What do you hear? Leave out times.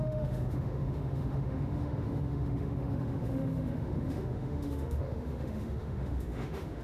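Scania L94UA articulated bus's diesel engine running underway with a steady low drone.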